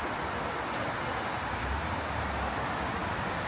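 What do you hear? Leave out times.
City street traffic: a steady wash of passing cars.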